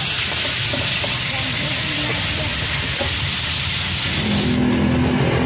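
Vegetables and meat sizzling in a steel wok while a metal spatula stirs and scrapes against it. About four and a half seconds in, the hiss gives way to the steady low rumble of the gas wok burner's flame.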